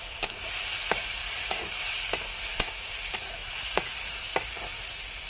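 Ground spice masala sizzling in hot oil in a metal wok, with a spatula stirring it and clicking against the pan about eight times, roughly every half second.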